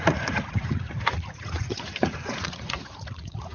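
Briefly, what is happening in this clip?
Seawater splashing and streaming off a bamboo-framed mesh fish trap as it is hauled up beside an outrigger boat, with scattered knocks from the trap frame bumping the hull.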